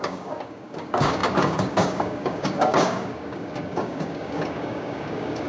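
Thin sheet-metal skin panel of a pellet grill being slid and pushed up into place against the grill body, scraping and rattling, with a few sharp metal knocks.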